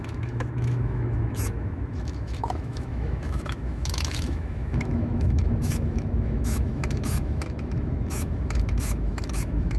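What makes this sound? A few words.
spray can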